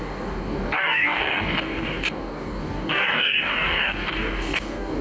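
Two-way radio on the train crew channel hissing with static between transmissions, with a short burst of static about a second in and a longer one around three seconds in, and sharp clicks as it keys on and off.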